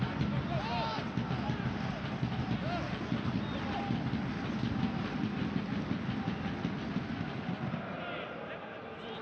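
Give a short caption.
Football match sound at pitch level during open play.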